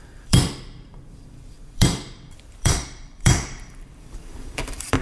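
A hammer strikes a steel punch set on the Welsh plug of a Farmall M carburetor body, driving the plug in so the overflow drain media beneath it can be removed. There are four sharp metallic strikes at uneven intervals, each ringing briefly, then a lighter tap near the end.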